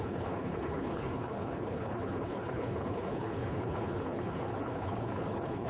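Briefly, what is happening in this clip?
Steady running noise of a moving vehicle.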